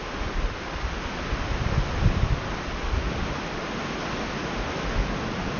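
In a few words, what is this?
ocean waves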